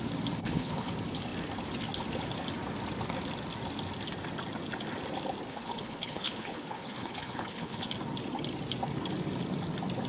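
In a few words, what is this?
ambience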